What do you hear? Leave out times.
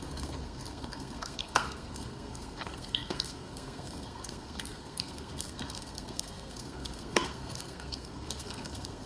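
A West Highland White Terrier chewing a vegan pig's ear treat: irregular clicks and crunches of teeth on the chew.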